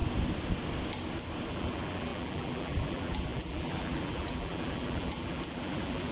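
Light, sharp metal clicks of a hand tool working on the connecting-rod cap bolts of a Cummins QST30 engine, about nine spaced irregularly over several seconds, over a faint steady hum.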